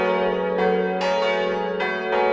La Hulpe, Belgique - La Hulpe bells
La Hulpe bells, ringed manually with ropes. It's a very good ensemble of bells, kept in a good state by a passionnate : Thibaut Boudart. Thanks to him welcoming us in the bell tower.